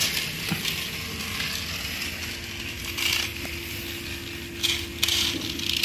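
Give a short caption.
Small electric motor of a battery-powered toy train locomotive humming steadily, with light plastic clicks and rattles as a toy locomotive is handled and set on plastic track.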